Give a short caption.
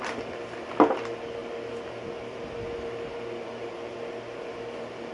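A steady machine hum throughout, with a few fixed low tones.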